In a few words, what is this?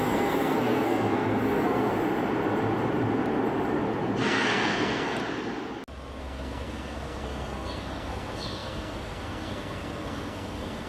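train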